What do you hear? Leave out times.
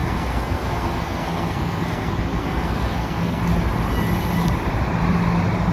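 Exo commuter train of Bombardier multilevel coaches rolling past while arriving at the station: a steady rumble with a low hum, slowly growing louder.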